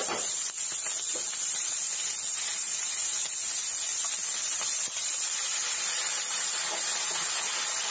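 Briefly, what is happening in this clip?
Onion and green capsicum pieces sizzling in hot oil in a kadhai, a steady high hiss, with a few light scrapes of a perforated metal spatula.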